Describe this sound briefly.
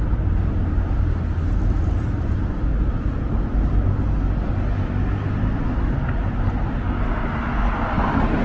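Road traffic on a city street: a steady rumble of passing cars.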